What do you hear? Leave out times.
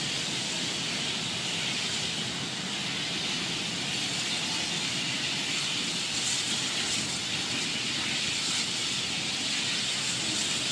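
Steady, even hiss of firefighting hose nozzles spraying water onto a vehicle fire fed by a burning gas jet.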